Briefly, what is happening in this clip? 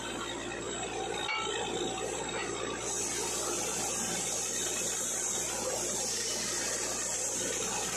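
Water rushing steadily out of a borewell during drilling, over a steady mechanical hum.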